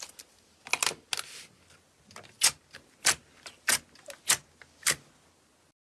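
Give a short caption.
Hands squishing glossy slime.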